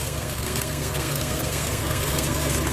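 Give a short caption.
Wooden spatula stirring and scraping toasted vermicelli around a non-stick frying pan, with the dry strands rustling and crackling, over a steady low hum.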